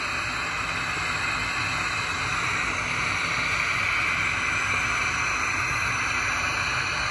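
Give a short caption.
Steady hiss of a TIG welding arc running the cap pass on a 2-inch carbon steel pipe, with 1/8-inch ER70S-6 filler rod being fed in.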